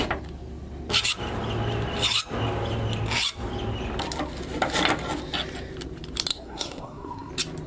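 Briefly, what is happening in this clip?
Pieces of metal and hand tools clinking and scraping against one another.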